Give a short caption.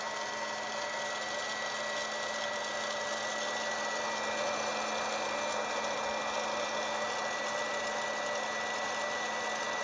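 West Bend Air Crazy hot-air popcorn popper running, its fan blowing heated air through the kernels in a steady, loud whir with a thin high whine on top. The kernels are still heating and none are popping yet.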